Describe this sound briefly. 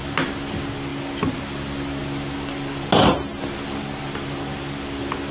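Handling noises from working on a chainsaw at a workbench.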